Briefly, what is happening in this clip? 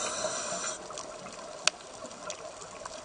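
Scuba diver breathing through a regulator underwater.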